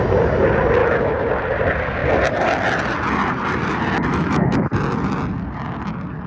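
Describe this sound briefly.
F-15 Eagle fighter's twin jet engines on takeoff and climb-out.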